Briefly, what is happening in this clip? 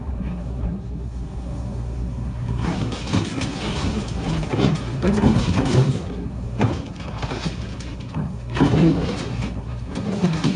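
Kobelco hydraulic excavator's diesel engine running under load, with the steel bucket scraping and clanking against broken concrete slabs and rebar as it digs.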